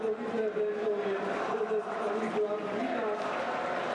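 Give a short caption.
Football supporters chanting together in the stands: many voices singing long held notes in repeated phrases, over general crowd noise.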